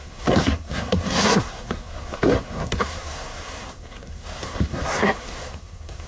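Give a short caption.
Handling noises from a plastic tray being gripped and turned on a carpeted floor: scattered soft knocks and rubs, with no steady sound between them.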